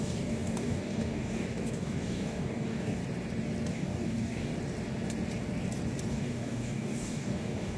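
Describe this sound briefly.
A steady low hum and rumble at an even level, with a few faint, brief bird calls now and then.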